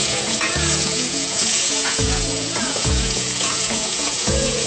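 Chicken pieces sizzling in hot oil in an aluminium pot, stirred with a wooden spatula that scrapes and knocks against the pot, as the chicken skin browns before water is added.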